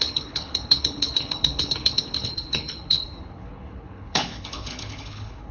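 Rapid light clinking of glass, about seven clinks a second, each ringing at the same high pitch, lasting about three seconds. About four seconds in comes a brief sudden scrape of glass on a hard surface, lasting about a second.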